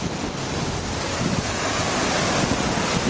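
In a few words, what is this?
ocean waves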